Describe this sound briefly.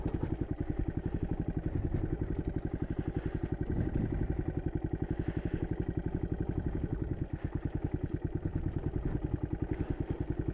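Suzuki DR200's single-cylinder four-stroke engine running steadily as the motorcycle is ridden along a trail.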